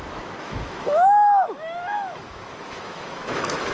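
Rushing water of a river rapid around a kayak, a steady rush that grows louder near the end, with a whooping "woo!" shout about a second in.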